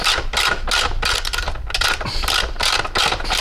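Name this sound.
ratchet wrench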